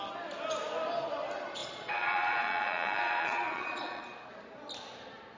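Gym scoreboard buzzer sounding once, a steady horn that starts suddenly a little over one and a half seconds in, holds for about a second and a half, then fades as it rings on in the hall. Before it, a few ball bounces and crowd chatter.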